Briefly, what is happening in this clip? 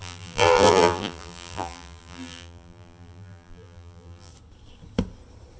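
Knife and hands working soft dough on a silicone baking mat on a wooden counter.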